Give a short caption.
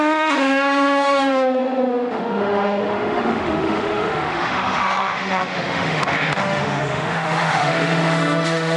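Race car engines at full throttle, each pitch climbing under acceleration and dropping sharply at every upshift, as several cars pass one after another.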